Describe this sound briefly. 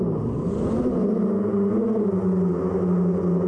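10-inch FPV quadcopter's brushless motors and propellers whining, the pitch rising and falling with the throttle, heard from the onboard camera.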